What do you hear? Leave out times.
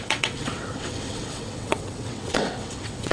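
Copper bopper striking tough cherty mudstone to take flakes off.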